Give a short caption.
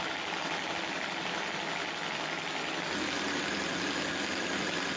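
Homemade four-coil V-type solenoid engine running fast.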